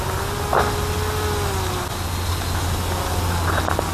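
Motor and propeller of a small RC microlight trike buzzing as it flies in to land, a steady thin tone that fades out about two seconds in. A sharp click just before the end.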